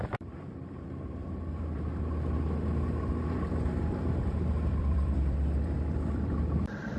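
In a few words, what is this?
snowmobile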